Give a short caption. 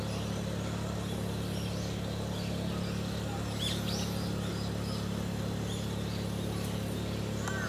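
Scattered short small-bird chirps over a steady low background hum.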